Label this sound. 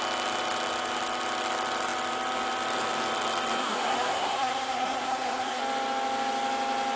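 drone motor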